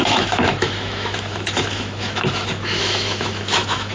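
Plastic hand-held welding mask being handled as its dark filter glass is slipped into place: light plastic clicks and rustles, busiest in the first second, then a few scattered taps.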